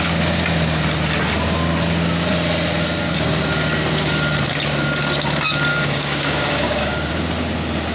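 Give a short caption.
Komatsu mini excavator's diesel engine running steadily, rising and falling a little as the machine travels on its crawler tracks.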